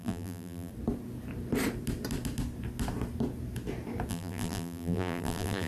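A stylus tapping and writing on a tablet's glass screen: a run of faint, quick clicks and taps.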